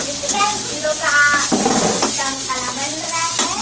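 Ground spice masala sizzling as it fries in oil in a metal kadai, while a spatula stirs and scrapes it around the pan, with a few sharp clicks of the spatula against the metal.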